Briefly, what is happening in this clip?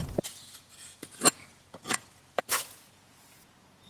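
A broad cleaver-like knife scraping bark strips against a wooden chopping block.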